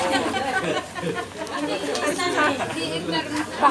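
Crowd chatter: many people talking over one another at close range, with no single voice clear.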